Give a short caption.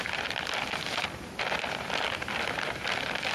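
Newspaper rustling and crinkling in irregular bursts as a sheet is folded over and over into a thin strip for a fire lighter.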